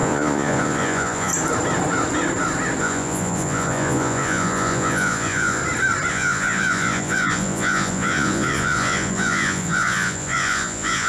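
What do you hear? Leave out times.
Crows cawing over and over, many calls overlapping.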